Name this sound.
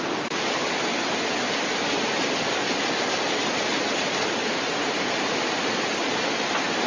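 hammer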